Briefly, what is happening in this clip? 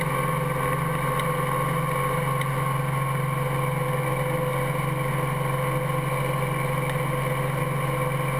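Helicopter engine and rotor running steadily at flight power as the helicopter lifts off and flies, a constant even hum with a few fixed tones.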